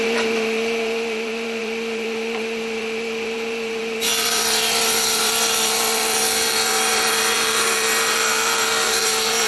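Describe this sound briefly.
A woodworking machine's electric motor starting up.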